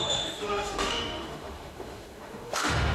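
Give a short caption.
Badminton rally.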